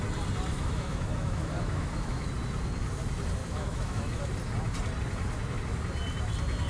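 Steady low rumble of road traffic, with indistinct voices in the background.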